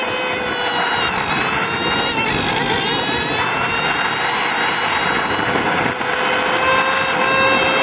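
Small motorbike engine held at high revs during a wheelie, a steady high-pitched whine that dips slightly in pitch about one and a half to two and a half seconds in.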